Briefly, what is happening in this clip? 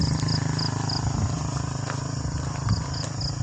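A low engine drone, from a passing motor vehicle, fading away.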